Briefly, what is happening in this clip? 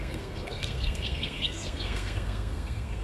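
Small birds chirping and calling intermittently over a steady low outdoor background noise.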